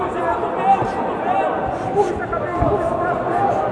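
Fight-venue ambience: many overlapping voices from the crowd and people around the cage calling out, with a few faint thuds.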